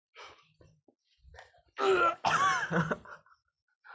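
A boy coughing and gagging twice in quick succession about two seconds in, choking on a mouthful of raw eggplant.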